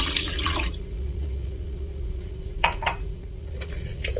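Water poured from a glass into a small saucepan holding two discs of palm sugar, splashing for about the first second. A single light tap follows near the middle.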